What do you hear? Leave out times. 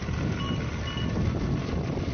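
Long 350 tractor's diesel engine running steadily under load, driving a rear rotary tiller through garden soil.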